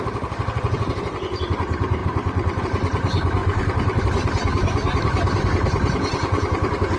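A small motorcycle engine running at low speed, a steady fast low throb with road and air noise over it.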